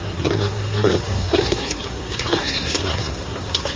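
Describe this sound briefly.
A person chewing a mouthful of food close to the microphone, with many small mouth clicks and bites.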